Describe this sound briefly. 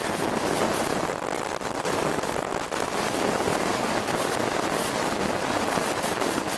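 Street go-kart engine and wind on the microphone as the kart drives in city traffic.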